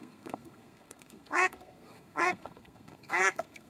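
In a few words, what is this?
swan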